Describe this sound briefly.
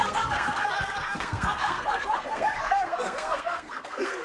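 Several men laughing hard together, overlapping chuckles and cackles.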